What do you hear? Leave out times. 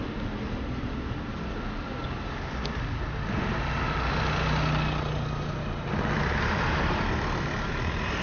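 Street traffic noise, with cars passing on the road and a steady low rumble of wind on the microphone.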